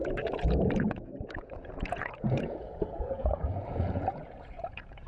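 Underwater in a swimming pool: muffled gurgling and churning of bubbles and water stirred up by swimmers kicking, with many scattered clicks and low thumps.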